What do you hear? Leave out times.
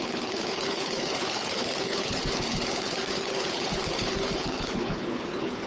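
Pulsed laser welder firing a rapid, regular train of ticks as its pulses strike a metal plate, over a steady hiss.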